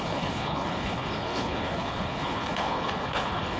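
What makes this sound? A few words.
hammer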